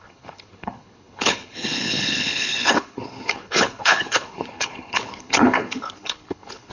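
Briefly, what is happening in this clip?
Close-up sounds of a person eating braised beef bone marrow: wet chewing, lip smacks and sucking as marrow is drawn out of the bones.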